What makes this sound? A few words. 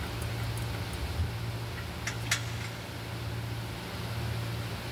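machinery hum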